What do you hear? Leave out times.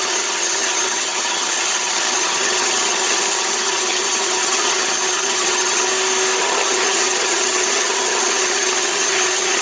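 An electric blower running steadily, forcing air into a glowing charcoal forge: an even rush of air over a constant motor hum.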